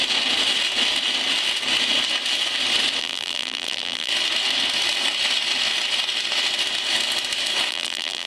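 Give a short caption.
Stick-welding arc from a 6011 electrode crackling steadily and loudly while laying an open-root pass with the whip-and-pause technique. This crackle is the sign that the arc is burning through to the back side of the joint, holding a keyhole.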